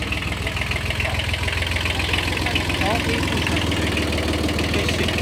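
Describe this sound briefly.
Kubota B7001 compact tractor's small diesel engine idling steadily.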